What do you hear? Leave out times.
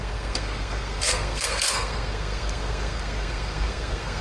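Three-phase Goodman air-conditioner condensing unit running steadily, its compressor and condenser fan giving a constant low hum, now running as it should after a faulty contactor was replaced. Sharp clicks, mostly in pairs, come now and then over the hum.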